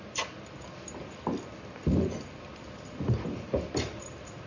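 Close handling noises: a few soft knocks and bumps, the loudest about one and a half seconds in, with a couple of light clicks.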